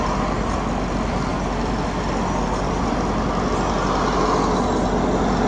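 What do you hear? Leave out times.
Steady road traffic noise.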